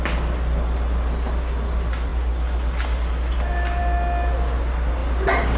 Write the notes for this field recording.
Preparing breakfast. House of 9 women. Preparando café da manhã. Na casa das 9 mulheres.